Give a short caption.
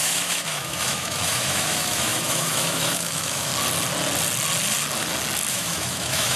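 Engines of full-size demolition derby cars revving hard, the pitch rising and falling again and again, with a few short knocks in between.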